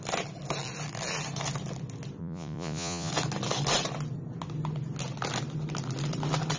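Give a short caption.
Plastic snack bag crinkling as it is handled and torn open.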